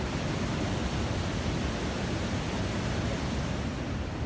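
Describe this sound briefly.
Loud, steady rush of the Niagara River pouring over the American Falls and through the rapids at its brink, an even unbroken noise.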